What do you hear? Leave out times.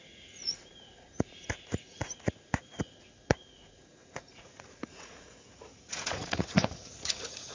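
A run of sharp clicks and taps.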